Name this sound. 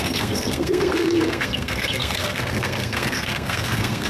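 chicks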